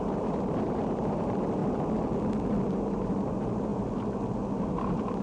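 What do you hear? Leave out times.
Loud, steady low rumble of a vehicle on the move, heard from inside: engine and road noise with a faint steady hum.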